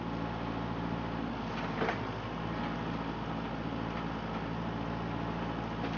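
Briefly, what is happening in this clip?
Compact tractor engine running steadily while its front-loader grapple grips and pulls a leaning tree.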